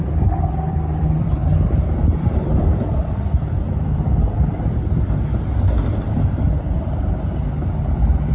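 NJ Transit train led by an ALP-45DP locomotive running along the track: a steady low rumble of wheels and traction with many short knocks from the rails.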